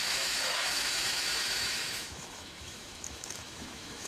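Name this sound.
steam locomotive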